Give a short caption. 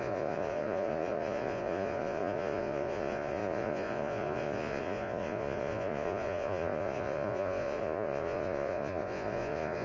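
Steady, unbroken drone of a running engine.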